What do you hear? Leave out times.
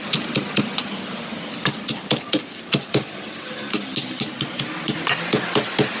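Wooden pestle pounding cassava leaves and spices in a small wooden mortar.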